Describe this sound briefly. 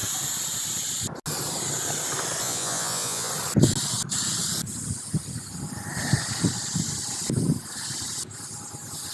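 Aerosol spray paint cans hissing as paint is sprayed onto a concrete wall. The hiss comes in stretches that break off and restart many times.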